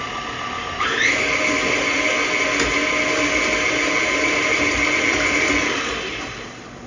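Electric tilt-head stand mixer beating cookie batter. It runs at a low speed, then about half a second in is switched up with a rising whine to a steady, higher-pitched run, and winds down near the end.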